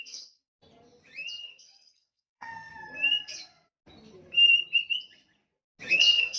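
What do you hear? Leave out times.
Sooty-headed bulbul singing: short clear whistled notes, each with a quick hooked pitch, alternating with louder harsh phrases.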